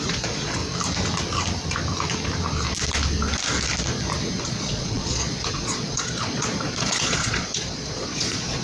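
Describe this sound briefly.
A person chewing a bite of a crispy rice marshmallow bar, with faint, irregular small crunches of the puffed rice throughout.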